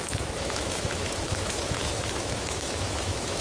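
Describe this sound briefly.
Light drizzle and thaw drips pattering in a wet winter landscape: scattered soft ticks over a faint steady hiss.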